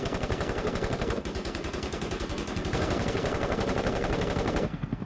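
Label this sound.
gunfire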